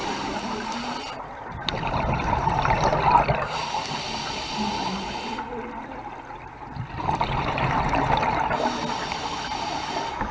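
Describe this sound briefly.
Scuba regulator breathing underwater: several long surges of exhaled bubbles gurgling past the camera, with quieter stretches of inhalation between them.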